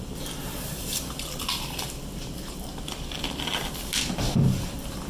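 Eating fried chicken at a table: quiet chewing with scattered small clicks and clatter of dishes, and two low thumps near the end.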